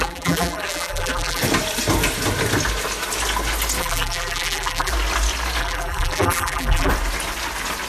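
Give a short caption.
Pork pieces deep-frying in the oil of an electric deep fryer: a dense crackle of hot fat.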